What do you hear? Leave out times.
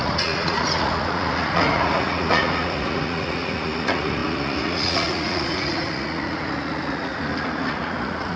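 Hitachi 250 long-front demolition excavator's diesel engine and hydraulics running under load, with a held tone that steps up and down in pitch as the boom works.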